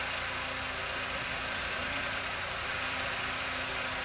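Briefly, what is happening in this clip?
An engine running steadily: a loud, even rush with a constant low hum.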